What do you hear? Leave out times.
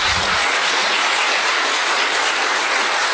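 Church congregation applauding steadily as a sung special ends.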